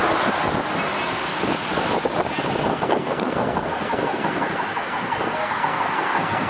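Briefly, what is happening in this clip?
Road traffic with vehicles passing on a wet road.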